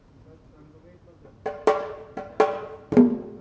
lisbon, R. de Julio de Andrade
Lisbon, Portugal, 30 June 2010, ~17:00